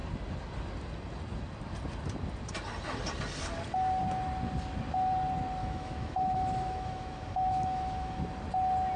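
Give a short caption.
A freight train of open-top gondola cars rolling past with a steady low rumble of wheels on rail.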